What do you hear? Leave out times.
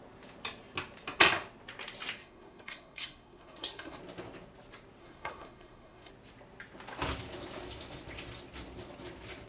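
Kitchen clatter of dishes and utensils.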